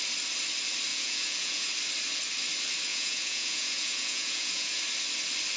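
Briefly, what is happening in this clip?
Sawmill saw cutting a large mahogany log: a steady high hiss with several faint steady tones running under it.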